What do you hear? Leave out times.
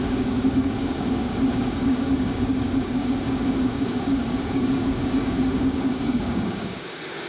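Blower-powered furnace burner firing a long open flame: a loud steady roar with a low droning hum.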